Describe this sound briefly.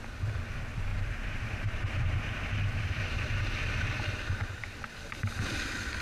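A snowboard sliding and carving over groomed snow, its base and edges hissing and scraping, with wind rushing on the microphone.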